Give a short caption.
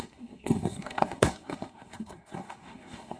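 Cardboard box being opened by hand: flaps and tabs scraped, bent and knocked.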